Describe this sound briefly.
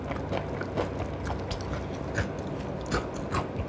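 A person biting and chewing spicy sauce-coated fried chicken, with many short clicks and crunches of eating throughout.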